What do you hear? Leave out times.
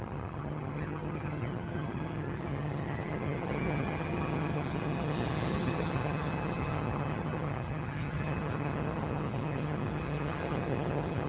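Jet airliner's engines spooling up.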